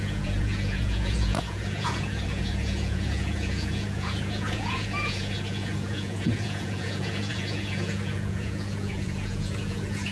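Steady low electrical hum of aquarium equipment, with a sharp click about one and a half seconds in and a fainter one about six and a half seconds in.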